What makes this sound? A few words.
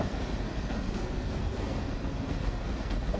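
freight train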